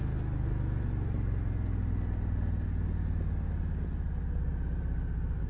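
2008 Victory Vision Tour's V-twin engine running at a steady cruise, with road noise.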